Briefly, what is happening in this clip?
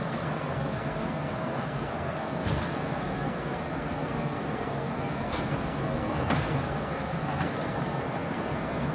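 Electric train running through a station, a steady rumble with a faint whine, and a run of sharp, irregular high ticks through the first two-thirds.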